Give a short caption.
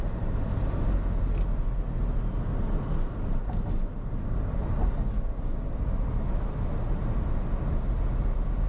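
Steady low rumble of a moving car: road, engine and wind noise.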